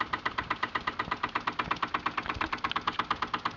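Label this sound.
model steam engine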